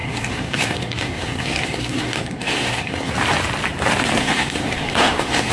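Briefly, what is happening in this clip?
Thin plastic mailer bag crinkling and rustling as it is pulled open by hand.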